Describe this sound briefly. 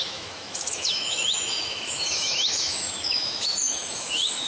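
Small birds singing and calling.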